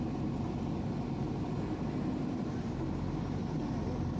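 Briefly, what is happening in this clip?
JCB 3DX backhoe loader's diesel engine running steadily as the backhoe arm digs and swings soil.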